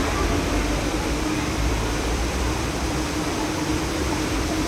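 Steady splashing of a large plaza fountain's water jets, with a low rumble underneath.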